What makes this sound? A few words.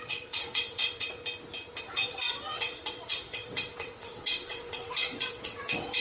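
hammer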